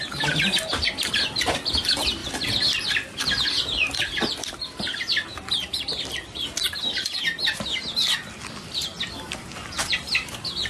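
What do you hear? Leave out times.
Chickens clucking and chirping in a busy, unbroken chatter, with scattered sharp clicks of chewing on duck meat and bone close by.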